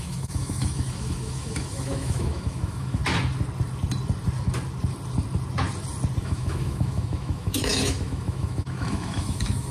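A momo deep-frying in hot oil in an iron kadai, the oil sizzling steadily. A perforated steel skimmer stirs it and knocks against the pan, with two sharp knocks about three and a half and seven and a half seconds in and a lighter one between them.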